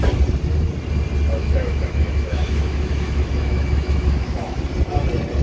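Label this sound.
bus engine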